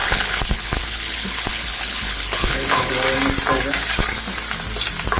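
Dried red chillies and panch phoron frying in hot mustard oil in a metal kadai: a steady sizzle, with scattered clicks of stirring against the pan.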